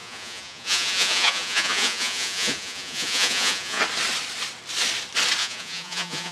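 Thin plastic shopping bags rustling and crinkling as they are handled and set down, in irregular bursts.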